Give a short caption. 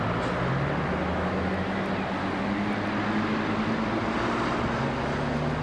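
Electric locomotive running away down the line.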